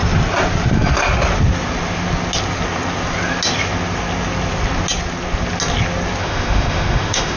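Steel spoon clinking and scraping against an aluminium kadhai while stirring okra and onions: sharp metal clinks about once a second, with a longer scrape about half a second in.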